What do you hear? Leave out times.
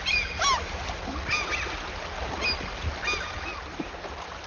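Gulls calling: many short, overlapping, yelping calls, some rising and falling in pitch, over a low steady hum. The sound starts and cuts off abruptly.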